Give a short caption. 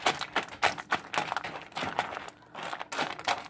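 A spoon stirring dry kibble and rice in a stainless steel dog bowl.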